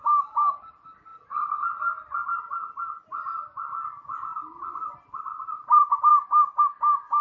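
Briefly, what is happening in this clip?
Zebra dove (perkutut) cooing in three phrases.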